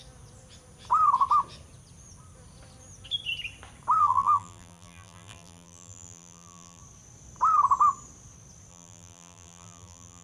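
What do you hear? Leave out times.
Zebra dove cooing.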